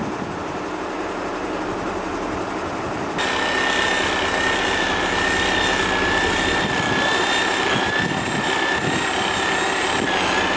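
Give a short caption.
A mobile crane's engine and hydraulics running steadily.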